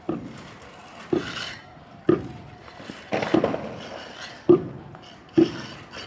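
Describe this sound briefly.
A steel plastering trowel knocking and scraping against wet cement and metal.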